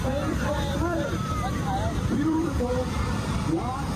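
A crowd of spectators chatters, many voices overlapping, over a steady low rumble.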